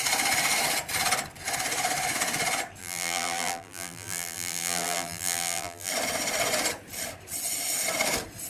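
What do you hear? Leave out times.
Turning tool cutting into a large wooden blank spinning on a wood lathe: a steady scraping of shavings peeling off, broken by many brief gaps as the tool lifts and bites again.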